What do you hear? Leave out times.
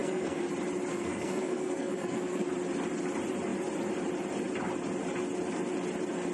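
Komatsu PC450 crawler excavator's diesel engine running steadily.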